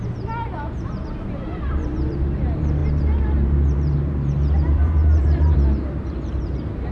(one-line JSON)
{"title": "Spianada, Corfu, Greece - Spianada Square - Πλατεία Σπιανάδας", "date": "2019-03-26 12:06:00", "description": "Children are playing. The bell of St Spyridon is tolling. The square is surrounded by Kapodistriou and Agoniston Politechniou street.", "latitude": "39.62", "longitude": "19.92", "altitude": "15", "timezone": "Europe/Athens"}